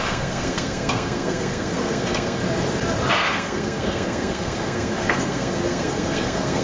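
Thick-cut pork belly sizzling steadily on a tabletop barbecue grill, with a few light clicks of chopsticks on metal.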